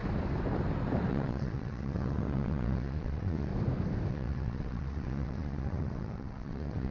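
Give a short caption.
Airflow buffeting the microphone of a paraglider pilot in flight: a continuous low rumbling rush of wind that swells and eases.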